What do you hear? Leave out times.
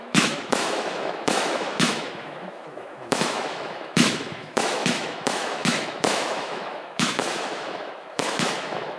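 Fireworks going off in a rapid series of aerial bursts.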